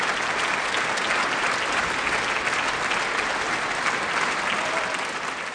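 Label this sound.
audience applause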